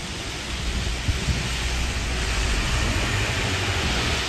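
A London bus passing on a wet road: a low engine rumble builds about a second in and holds over a steady hiss of tyres on the wet surface.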